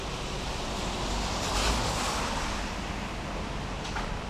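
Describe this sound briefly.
City street traffic on wet roads: cars passing one after another with tyre hiss on wet tarmac over a low engine rumble.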